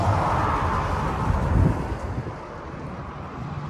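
Outdoor background rumble, like a distant vehicle going by, louder for the first two seconds and then fading.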